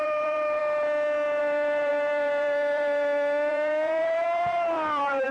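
A football radio commentator's long, sustained goal cry: one shouted note held at a steady pitch for several seconds, wavering and breaking up near the end.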